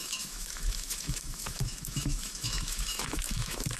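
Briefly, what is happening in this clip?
Livestock moving about: irregular clicks and knocks of hooves.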